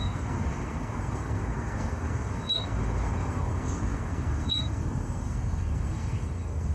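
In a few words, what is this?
beep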